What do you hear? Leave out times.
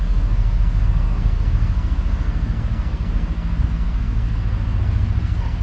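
Steady low outdoor rumble.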